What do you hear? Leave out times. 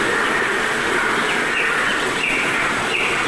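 Birds chirping and calling over a steady outdoor background noise.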